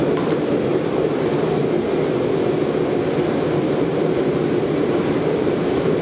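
Forced-air gas forge burner and its high-pressure blower running, a steady, even rushing noise.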